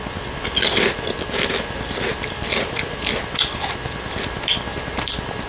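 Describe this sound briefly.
Biting and chewing crunchy Oh! Gamja potato snack sticks: sharp crunches come in scattered clusters, with quieter chewing between them.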